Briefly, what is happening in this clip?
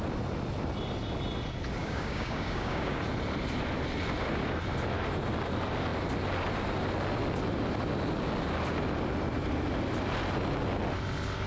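Yamaha motorcycle ridden at road speed: steady engine and tyre noise with wind rushing over the microphone.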